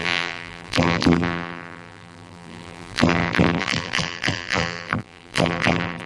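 Hammer striking a wood chisel to chop a shallow rebate into a timber frame, with wood splitting away. A few separate blows, a pause of about a second and a half, then steady runs of sharp strikes at about three to four a second.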